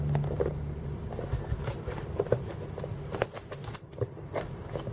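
Hands handling a shrink-wrapped cardboard box: the plastic film rustling and crinkling, with scattered light clicks and taps.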